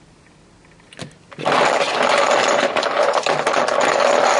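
Dice rattling rapidly as they are shaken in a plastic bowl to pick a random team, starting about one and a half seconds in and carrying on steadily.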